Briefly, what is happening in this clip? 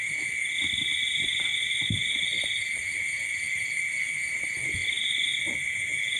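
A steady chorus of insects.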